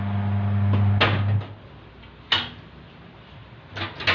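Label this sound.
tyre changer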